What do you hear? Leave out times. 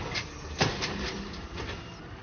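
Automated side-loader garbage truck: the lift arm clanks and knocks as it shakes out and lowers the cart.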